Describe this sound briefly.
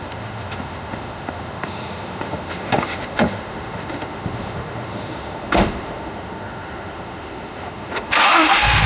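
A few sharp clicks.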